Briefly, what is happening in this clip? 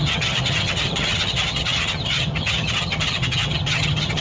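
A group of female boat-tailed grackles giving harsh, unmusical clucks in a rapid, continuous chatter. The calls are their alarm at an intruder entering the nesting ground.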